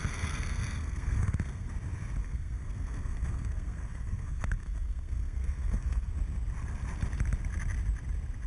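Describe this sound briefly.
Wind noise from the airflow over a paraglider pilot's camera microphone in flight: a steady low rush that swells and eases in uneven gusts.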